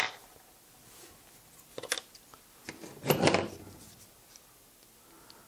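Small plastic insulated crimp connectors and hand tools being handled on a hard tabletop. There are a couple of light clicks, then a louder rattling clatter about halfway through.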